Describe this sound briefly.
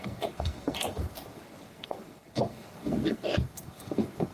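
Needle-nose pliers clicking and scraping against the brass inlet fitting of a washing machine's Aquastop hose while the rubber seal and the filter screen are pulled out. The sounds are scattered small clicks and scrapes.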